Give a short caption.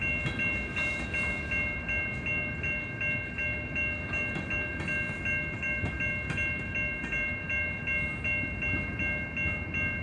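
Freight train cars rolling past on steel rails, a continuous low rumble with a regular pulsing clatter. Steady high ringing tones run throughout, consistent with a level-crossing warning bell.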